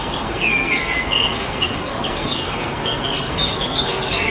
Morning forest near river and train 1
Sound of spring morning in forest. Birds are singing. A river flows nearby and a train runs in distance.
birds, river, train